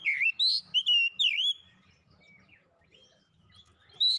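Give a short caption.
Oriental magpie-robin singing in full voice (gacor).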